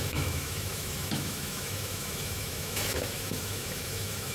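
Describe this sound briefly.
Food sizzling in a hot pan, with a few sharp knocks of a utensil.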